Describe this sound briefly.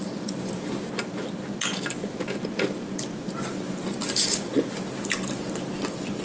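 A person chewing and biting food close to the microphone.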